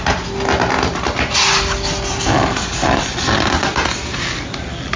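Thick pages of a large hardcover photo book being lifted and turned by hand: a few quick paper rustles and flaps over the first four seconds, then it settles.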